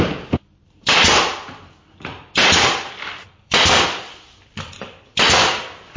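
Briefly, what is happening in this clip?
Pneumatic nail gun firing nails through baseboard molding into the wall.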